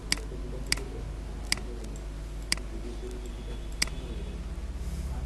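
Computer mouse buttons clicking, five single clicks at uneven intervals, over a steady low hum.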